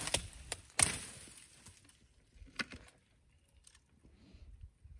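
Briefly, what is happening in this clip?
African elephant feeding on a dry shrub, snapping and tearing branches with its trunk.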